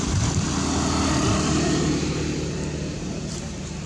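A motor vehicle's engine rumbling as it passes close by, swelling to a peak about one and a half seconds in and then slowly fading.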